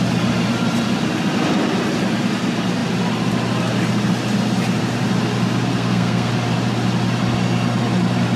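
Steady low mechanical hum with a constant low tone.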